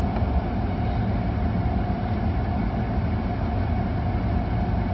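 L5P Duramax 6.6-litre V8 turbodiesel idling steadily, a low rumble heard from inside the cab, with a steady hum above it.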